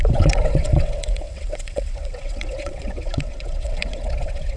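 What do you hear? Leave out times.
Muffled underwater sound from a camera in its waterproof housing.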